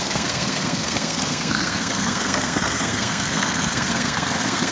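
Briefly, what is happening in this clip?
Water rushing down a wooden flume and pouring onto a small overshot waterwheel, the diverted high flow flushing leaves out of the flume.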